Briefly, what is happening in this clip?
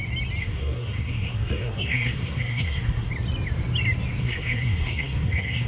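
A dense chorus of birds chirping, many short quick calls overlapping, over a steady low background rumble.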